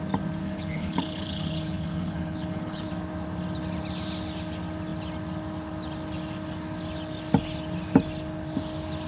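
Astro-Physics Mach2GTO equatorial mount's right-ascension motor slewing at go-to speed: a steady two-tone motor whine over a low hum. A few sharp clicks come near the end, and faint birdsong sits in the background.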